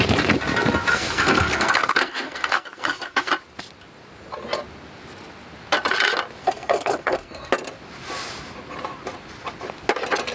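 Aluminium roll-top camping table being unrolled and set up, its slats clattering and clinking against each other in bursts, with further light metal knocks as things are set on it.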